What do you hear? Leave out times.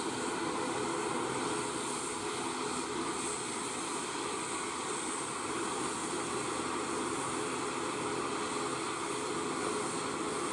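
Two Pratt & Whitney PW127M turboprop engines of an ATR 72-600 airliner running steadily as it taxis, a continuous propeller drone with steady tones.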